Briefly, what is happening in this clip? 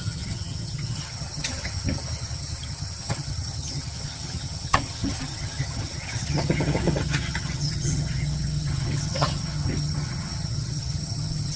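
Insects chirring steadily in a high, even drone.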